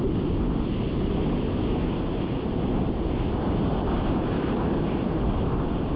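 Wind buffeting the microphone over steady breaking surf: an even, rumbling noise with no distinct events.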